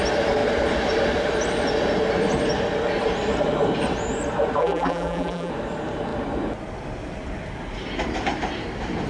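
London Underground S7 Stock train pulling away under automatic train operation, a steady whine over the rumble of its wheels. There are a few clicks about four and a half seconds in as it runs over the pointwork, and the sound fades about six and a half seconds in as it draws away.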